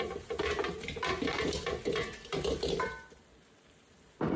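Chicken wings and a cooking utensil clattering against a pan as the wings are tipped into the garlic-chili sauce, a busy run of knocks for about three seconds, then a pause and one sharp clank near the end.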